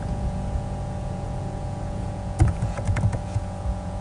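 Steady low electrical hum, then a short run of computer keyboard keystrokes, about five quick clicks, starting about two and a half seconds in.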